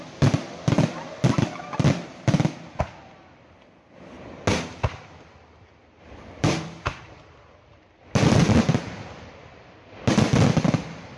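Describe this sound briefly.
Fireworks display.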